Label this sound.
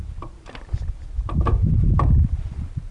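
wind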